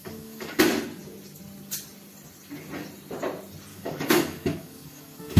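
Kitchen clatter: about five separate knocks and clanks of utensils and cupboard doors, the heaviest thump near the end.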